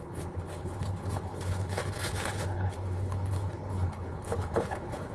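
Kitchen knife cutting down through a block of homemade tempeh in its plastic bag: irregular crackling and crinkling of the plastic and the packed soybeans under the blade, with a sharp tick near the end.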